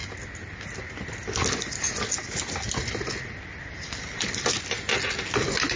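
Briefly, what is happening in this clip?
Metal accessory chain and its trigger-snap clasps being handled.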